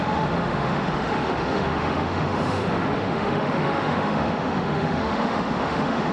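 Rolls-Royce Trent 1000 turbofans of a Boeing 787-8 taxiing past at low thrust: a loud, steady rushing noise with a faint steady whine above it.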